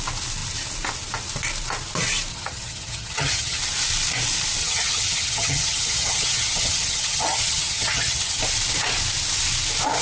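Metal spatula stirring and scraping poha (flattened rice) through fried potatoes, onions and peanuts in a steel kadhai, with repeated clinks of the spatula on the pan over the sizzle of hot oil. The sizzle becomes louder and steadier about three seconds in.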